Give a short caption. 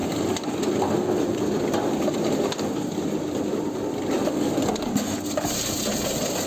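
Coconut dehusking machine, driven by a 3 HP electric motor, running and tearing the fibrous husks off coconuts. A steady motor hum runs under dense tearing and crushing noise with scattered sharp cracks.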